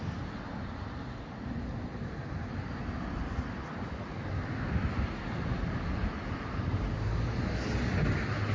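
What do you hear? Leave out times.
Road traffic going by: a steady wash of passing cars.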